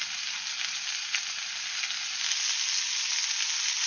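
Venison backstrap and asparagus frying in olive oil in a cast iron skillet: a steady sizzle that grows louder about two and a half seconds in.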